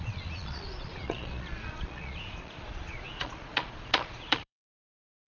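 Scraps of wood clacking together four times in quick succession as they are handled and stacked, over birds chirping. A low wind rumble sits on the microphone near the start, and the sound cuts out completely for under a second near the end.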